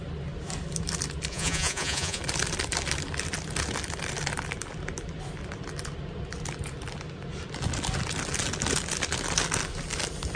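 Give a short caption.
Thin clear plastic bag crinkling and tearing as it is handled and cut open with scissors.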